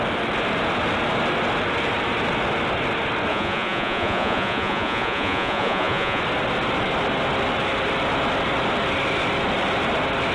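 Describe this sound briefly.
Loud, steady rush of wind over the onboard camera of a Multiplex Xeno FPV flying wing in flight, with the faint whine of its electric motor and propeller holding a steady note that drifts slightly in pitch.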